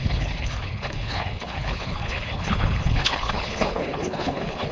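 Yeti SB150 mountain bike riding down a loose, rocky dirt trail: the tyres rolling over dirt and stones and the bike rattling, with a few sharp clicks and knocks from the bike, over a rough, steady rumble of wind buffeting the helmet-mounted microphone.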